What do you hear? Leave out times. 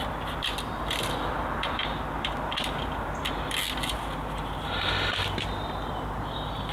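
Small socket ratchet and hand tools working the nuts on the plastic rear cover of a Bosch alternator.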